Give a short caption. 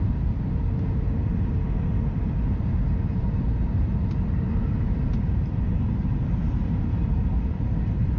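Airbus A319 cabin noise on approach: a steady low rumble of engines and airflow heard from inside the cabin, with a faint hum that comes and goes.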